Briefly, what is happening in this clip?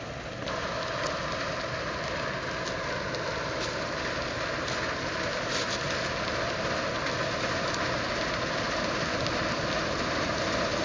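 Combine harvester running under load while cutting and threshing sunflowers: a steady engine and machinery noise that grows gradually louder as the combine comes closer.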